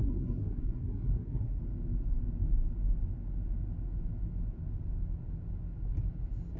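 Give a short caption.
Car driving through city streets, heard from inside the cabin.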